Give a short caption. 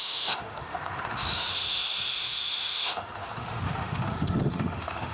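Nitrogen rushing out of the open end of an air-conditioner's copper refrigerant line during a flush.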